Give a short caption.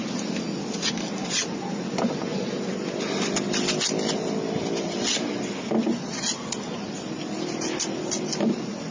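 A red onion being handled and sliced with a kitchen knife held in the hand, without a cutting board: scattered short crackles, taps and clicks, coming in small clusters.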